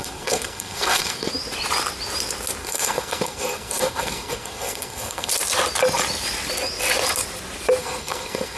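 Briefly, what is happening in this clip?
A log being split into flat boards by hand, wood struck with a wooden stick.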